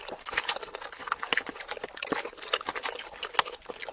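Close-miked wet chewing and mouth sounds of a person eating, sped up to three times normal speed: a fast, continuous run of short smacks and clicks.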